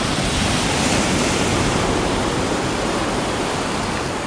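Steady rushing hiss of seawater heard underwater, without a clear pitch or rhythm.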